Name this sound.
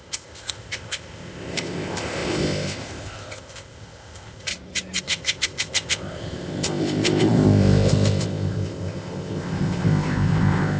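motor vehicle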